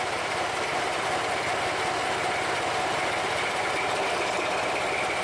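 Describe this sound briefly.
Diesel locomotives running along the line, with a steady noise of engines and rails.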